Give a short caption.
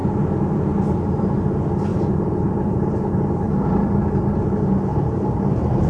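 Volvo B9TL double-decker bus under way, heard from the upper deck: the six-cylinder diesel engine and road noise run steadily.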